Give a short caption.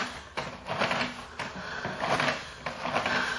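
Paper towels pulled from a wall-mounted dispenser and crumpled in the hands.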